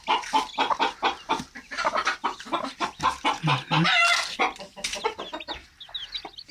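Broody hen clucking in a run of short calls close by, with one loud, higher call about halfway through. Faint, high, falling peeps of newly hatched chicks come near the end.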